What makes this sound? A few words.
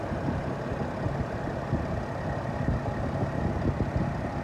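van engine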